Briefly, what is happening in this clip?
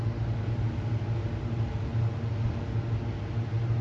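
Steady low mechanical hum of a motor running at a constant pitch, with a strong low drone and a ladder of fixed overtones above it.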